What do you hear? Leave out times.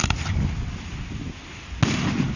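Aerial fireworks shells bursting one after another in a display: sharp bangs throughout.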